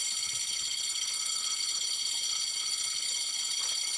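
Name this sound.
level crossing bell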